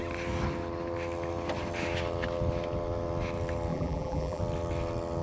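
A small boat engine running at a steady, even pitch, with wind and water noise and a few small clicks.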